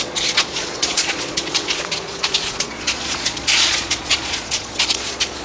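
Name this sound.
footsteps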